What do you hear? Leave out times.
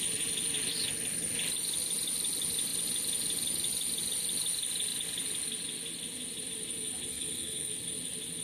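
TQ-B-500 maxi roll paper making machine line running, with a steady high-pitched whine over a continuous rapid whirr.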